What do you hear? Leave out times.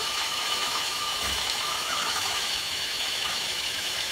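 Custom PC water-cooling loop running, a steady faint hiss and gurgle of water and trapped air circulating through the pump-reservoir and tubing: air still in the loop that has yet to bleed out. A couple of faint knocks from handling.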